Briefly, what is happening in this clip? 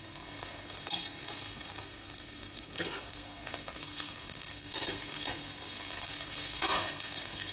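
Duck-egg omelette sizzling in a nonstick wok while a metal spatula scrapes and taps against the pan as it is folded.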